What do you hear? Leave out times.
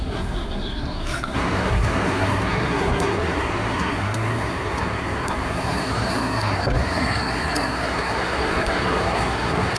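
City street traffic: a steady hum of passing cars.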